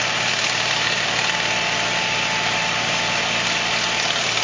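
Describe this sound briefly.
Diesel engine of a wood chipper running steadily at a constant speed.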